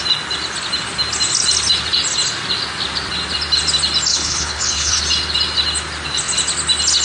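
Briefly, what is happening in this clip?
Woodland birdsong: several birds singing in rapid, repeated high chirps and trills over a steady low rumble.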